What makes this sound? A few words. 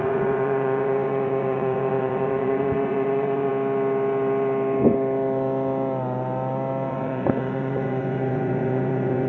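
boat motor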